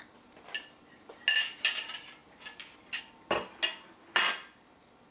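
Cutlery clinking against a plate: about seven sharp, ringing clinks spread over a few seconds, the loudest about one and a half seconds in and near the end.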